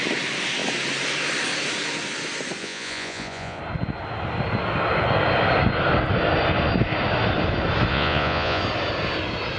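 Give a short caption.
Airbus A300-600ST Beluga's twin turbofan jet engines on low final approach, a loud steady rumble and whine.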